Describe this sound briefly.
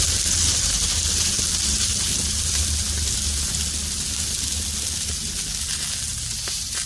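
Meat sizzling on a grill.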